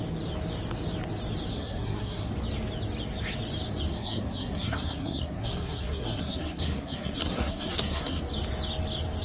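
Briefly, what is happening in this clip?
Many baby ducklings peeping at once, a dense stream of short high downward chirps over a steady low hum.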